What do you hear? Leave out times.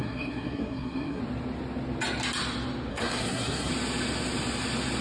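Espresso bar equipment.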